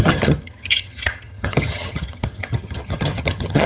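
An X-Acto craft knife slicing through the packing tape and cardboard of a box, in a series of short scraping strokes with a few sharp knocks from the box being handled.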